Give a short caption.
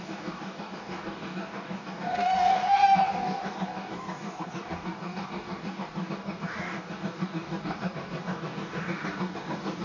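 Goods wagons rumbling and clattering past close by.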